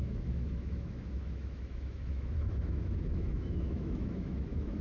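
A loud, steady low rumble that wavers slightly, with no distinct calls or knocks.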